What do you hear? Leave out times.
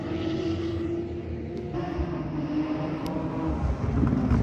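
Porsche 911 GT3 Cup race car's flat-six engine, loud, revving up and dropping in pitch as it shifts gear and drives past, again and again.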